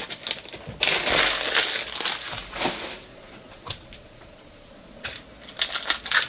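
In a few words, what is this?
card pack wrapper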